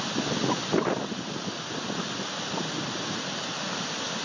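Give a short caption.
Steady rushing roar of a large waterfall and its churning plunge pool.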